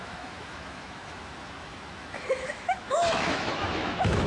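Heavy rain falling steadily, then about three seconds in a loud crack of thunder from a close lightning strike, with a person's short cries, and a second loud crack about a second later.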